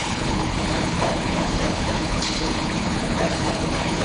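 Steady low hum of a ship's machinery and ventilation.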